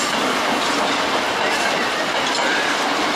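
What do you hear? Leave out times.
A Hankyu electric train running past, its wheels clacking over the rail joints, with the chatter of a crowd of people behind it.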